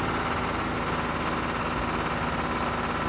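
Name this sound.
tractor engine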